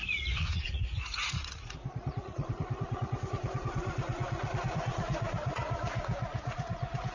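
Tractor engine running with a steady low chugging beat, about eight pulses a second, setting in about two seconds in. A couple of sharp clicks come near the end.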